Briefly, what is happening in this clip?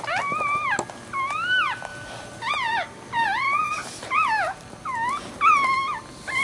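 Newborn puppy crying.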